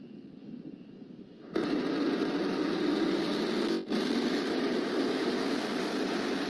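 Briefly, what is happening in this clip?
Starship SN8's Raptor rocket engines relighting for the landing burn.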